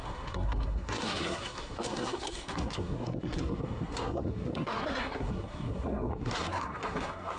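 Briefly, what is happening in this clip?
Aluminum cans, plastic bottles and cartons clattering and rattling against each other and the plastic walls of a recycling bin as a gloved hand rummages through them, with wind buffeting the microphone.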